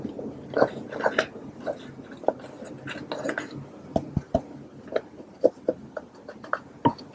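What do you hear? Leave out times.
A small spatula scraping and digging pressed eyeshadow out of a palette's pans, giving an irregular run of crisp clicks and scratches.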